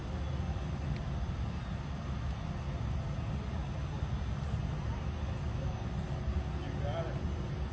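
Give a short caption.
Steady low roar of a glassblowing studio's gas furnaces and fans, with faint voices now and then.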